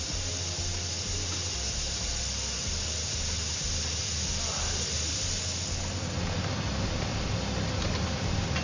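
Stovetop pressure cooker letting off steam at full pressure, a steady high hiss that dies away about six seconds in. A few light clicks near the end as the lid is handled.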